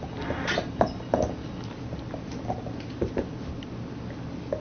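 German Shepherd gnawing a white chew bone: irregular clicks and scrapes of teeth on the bone, with a few sharper bites about a second in.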